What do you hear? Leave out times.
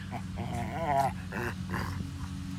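Dogs playing rough.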